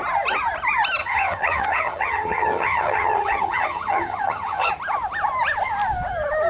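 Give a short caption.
A litter of one-month-old Jack Russell Terrier puppies crying out almost without a break, in many short, overlapping high-pitched cries that bend up and down.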